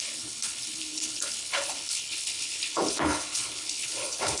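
Sauce sizzling faintly in a pan, with a few light knocks and scrapes of a spoon against the pan as it is stirred, the loudest about three seconds in.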